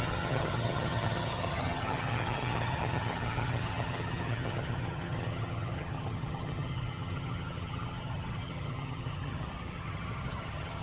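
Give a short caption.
Diesel engines of heavy earthmoving machines running steadily, a deep low engine drone.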